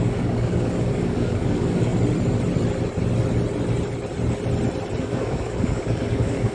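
Samsung 1 HP inverter air conditioner outdoor unit running with its compressor on: a steady hum made of several low tones, holding even throughout.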